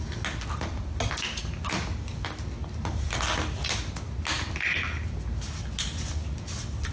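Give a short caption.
Plastic housing and parts of a MiniDos 10 dosing pump being handled and worked apart by hand: irregular clicks, knocks and rubs.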